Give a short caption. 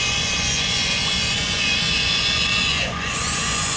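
Huina RC excavator's small electric motors whining as the boom, arm and bucket dig and load sand. The whine holds one steady pitch.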